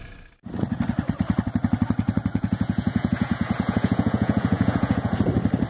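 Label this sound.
motorcycle engine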